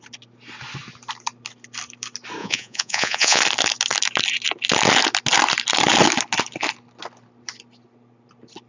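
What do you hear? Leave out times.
Foil wrapper of a Bowman Chrome Jumbo card pack being torn open and crumpled by hand.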